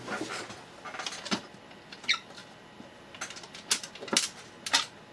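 Plastic enclosure lid being prised off by hand, creaking and clicking. A short squeak comes about two seconds in, and several sharp snaps follow in the second half as the lid comes free.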